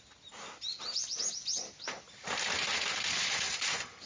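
A wild boar thrashing inside a steel wire-mesh box trap. The cage rattles loudly for over a second in the second half, ending in a sharp clang. Before that comes a quick run of high, falling chirps.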